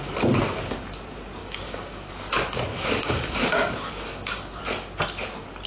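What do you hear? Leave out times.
Cardboard milk carton handled on a kitchen counter, with scattered light knocks and clicks as its spout is pried open.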